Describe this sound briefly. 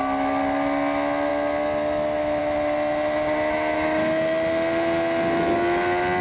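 Honda CBR600RR inline-four engine running at high revs under way, heard from a camera on the bike. The pitch drifts slowly up and down through the bends.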